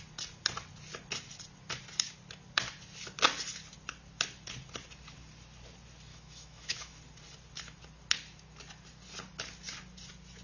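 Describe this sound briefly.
A deck of Karma Cards being shuffled by hand: a long run of light, irregular clicks and flicks of cards, with a couple of sharper snaps, over a steady low hum.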